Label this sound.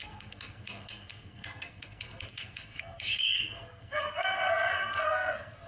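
bulbul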